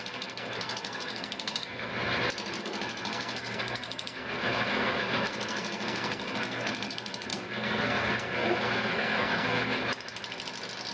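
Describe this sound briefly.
Wood lathe running while a roughing gouge cuts a square wood blank down toward a cylinder: a loud, continuous rough cutting noise over a steady motor hum.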